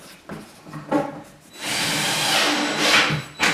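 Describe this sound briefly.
Pencil scratching on a cabinet's back panel while numbers are written and circled.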